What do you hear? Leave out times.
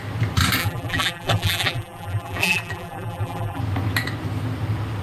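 Aluminium pressure cooker lid being fitted and closed.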